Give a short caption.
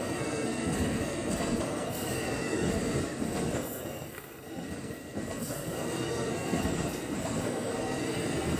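Amtrak Auto Train's Superliner passenger cars and autorack car carriers roll past close by, their wheels clicking in a steady rhythm over rail joints.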